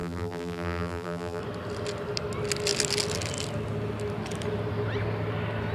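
Steady outdoor background hum with a constant mid-pitched tone, and a brief cluster of crackling about two and a half seconds in.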